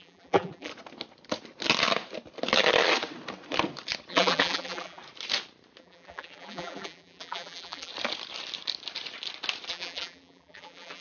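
Packing tape being ripped off a cardboard box in a series of rasping pulls, with crinkling of the tape. The rips are loudest in the first half and grow fainter near the end.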